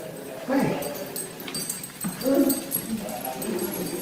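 Westie and Havanese puppies whining in short cries as they play, the loudest about a second in and again just past the middle.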